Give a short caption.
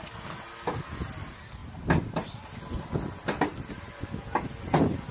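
A plastic toddler swing on ropes being pushed back and forth.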